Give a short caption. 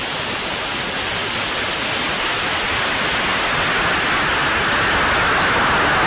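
Steady rushing noise of motor exhaust and airflow picked up by a camera riding on a large high-power rocket as it climbs.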